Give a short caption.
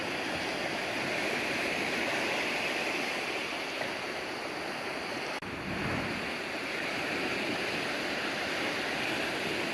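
Steady rushing noise that swells and eases slowly.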